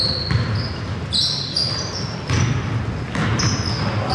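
A basketball being dribbled on a hardwood gym floor, thudding several times. Short high sneaker squeaks come from players cutting on the court, all echoing in the hall.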